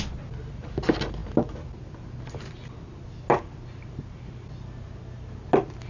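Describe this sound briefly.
Battery spot welder firing through handheld electrode pens, welding nickel strip onto 18650 lithium-ion cells.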